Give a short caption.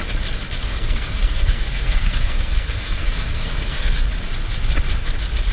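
Dog sled gliding along a snowy trail behind a running team: a steady rushing of the runners on the snow under a low rumble, with a few sharper knocks from the sled.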